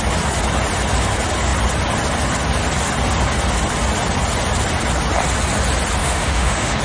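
Steady rush of airflow and engine noise inside a jet airliner's cockpit in flight, an even noise heaviest in the low end, with no change in level.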